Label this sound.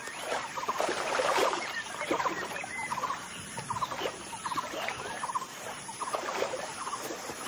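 animal calls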